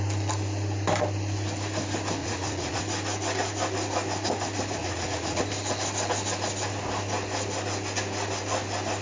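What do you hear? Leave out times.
A self-shine sponge rubbed briskly over a leather shoe to raise the shine, a continuous dry rubbing in quick back-and-forth strokes.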